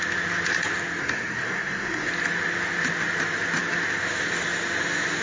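A few light plastic clicks about half a second in, then one more, from fingers handling the red fuse holder on an amplifier's rear panel, over a steady background hiss.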